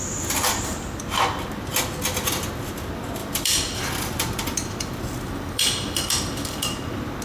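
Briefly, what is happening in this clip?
Scattered sharp metallic clicks and clinks.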